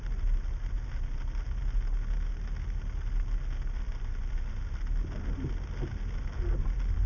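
Car driving slowly over a sleet-covered street, heard from inside the cabin: a steady low engine and road rumble under an even hiss of sleet pellets striking the windshield.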